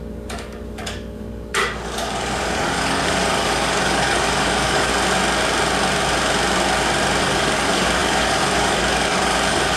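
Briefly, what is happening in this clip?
16 mm film projector running, a steady mechanical clatter.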